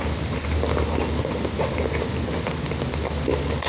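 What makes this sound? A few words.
chewing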